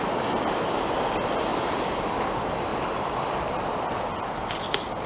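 Steady rush of a mountain creek flowing below the trail, easing off slightly near the end, with a short click near the end.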